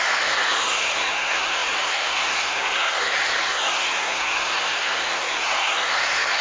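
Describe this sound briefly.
Hand-held propane torch burning with a steady hiss.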